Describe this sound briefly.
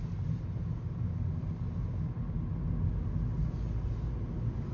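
Car driving, heard from inside the cabin.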